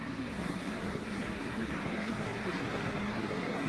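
Steady shop background noise with faint, indistinct voices.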